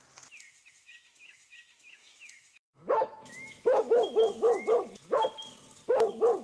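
Dog barking, starting about three seconds in: a single bark, then a quick string of about five, another single bark, and a string of four more near the end.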